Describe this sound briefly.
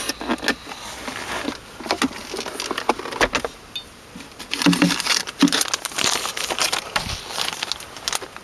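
Scattered clicks, taps and rustling from hands and a handheld camera moving about a car's centre console.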